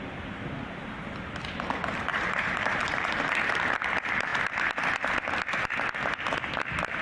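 Audience applauding, starting about one and a half seconds in and building, with loud single claps close by in a quick even beat through the second half.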